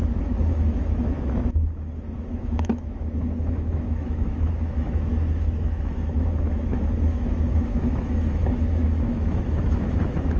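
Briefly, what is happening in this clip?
Wind rushing over the microphone of a camera carried on a racing bicycle at speed.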